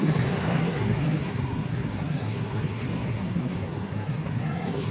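Street traffic on a wet road: motorbikes and cars going by with engines running steadily and tyres hissing on the wet tarmac.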